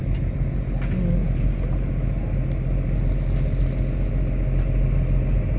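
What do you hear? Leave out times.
A river ferry's engine running steadily, a constant low drone with no change in pace.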